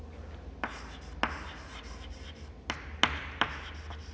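Chalk writing on a blackboard: a string of short, sharp taps and scratchy strokes as a word is written.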